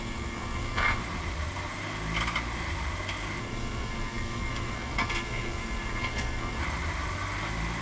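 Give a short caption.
Turbocharged 1.8-litre 20-valve four-cylinder of an Audi quattro drag car running steadily, without hard revving, heard from inside the cabin through an overloaded microphone.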